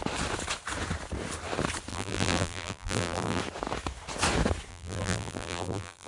Walking through ankle deep snow.
crunch, footstep, step, walk, walking